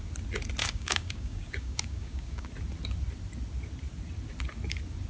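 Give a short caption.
Close-up eating sounds: crunchy bites and chewing of fried fast food, including a Jack in the Box taco bitten through its paper sleeve, with crinkling of the paper wrapper.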